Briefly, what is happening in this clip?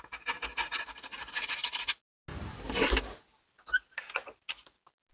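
A hand file rasps in quick, faint strokes across a wooden knife handle clamped in a vise.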